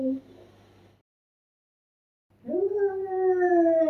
Sound effects > Animals
Cat yowling - distant then close-up - Russian Blue cat, male
A dozen takes. Quiet interior without resonance.